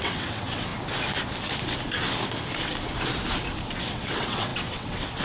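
Tire levers prying a 26-inch knobby bicycle tire's bead off the rim: scattered scraping and crackling of rubber against the rim, with small clicks from the levers.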